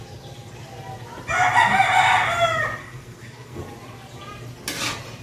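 A rooster crowing once, about a second long, its call dropping in pitch at the end, over a steady low hum. A brief clatter comes near the end.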